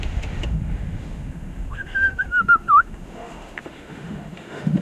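A short whistled phrase, about a second long, of several wavering notes, over a steady low rumble of wind on the microphone while riding.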